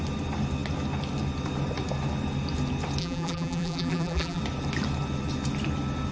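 Sugar syrup squeezed from a plastic bottle onto a sponge cake layer: faint crinkles of the plastic bottle and small wet drips and ticks, scattered over a steady low hum.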